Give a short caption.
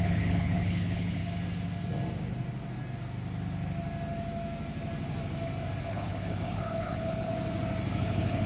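Poultry scalding machine running on a commissioning test.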